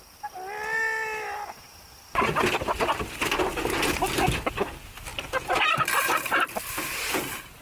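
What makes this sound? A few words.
chicken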